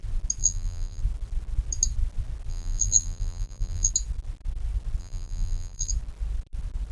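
Six faint computer mouse clicks, one to two seconds apart, over near silence.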